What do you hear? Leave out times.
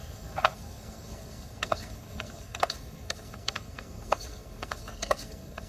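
A metal spoon knocking and scraping against a cooking pot while the food is stirred: about a dozen sharp, irregularly spaced clicks over a low steady hum.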